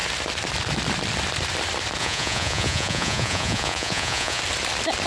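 Steady rain, the drops ticking on an umbrella held just overhead.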